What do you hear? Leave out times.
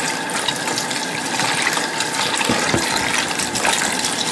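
Kitchen tap running into a plastic bowl in a stainless steel sink, with water splashing as gloved hands swish pork cutlets through it to rinse them.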